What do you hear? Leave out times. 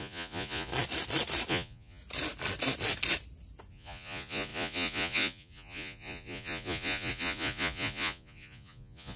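A machete blade scraped back and forth on a stone in four quick rasping runs, being sharpened.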